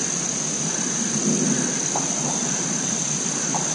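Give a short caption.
Steady, high-pitched chirring of insects such as crickets.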